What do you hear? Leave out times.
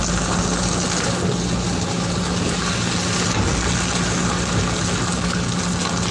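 Beaten eggs sizzling in a small nonstick frying pan, with a plastic spatula pushing and scraping them around the pan.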